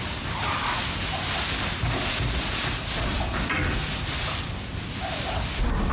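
Calves shuffling at a metal feed barrier in straw, with soft knocks and one sharper knock a little under four seconds in.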